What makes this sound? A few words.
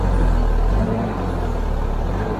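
backhoe loader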